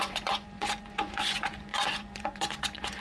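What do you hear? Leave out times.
Metal spoon stirring a creamy dressing in a stainless steel tray, with irregular clicks and scrapes of the spoon against the steel.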